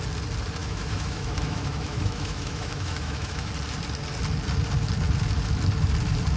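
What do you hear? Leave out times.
Inside a car driving through heavy rain: a steady low rumble of the engine and tyres on the wet, flooded road, with the hiss of rain hitting the windshield and body.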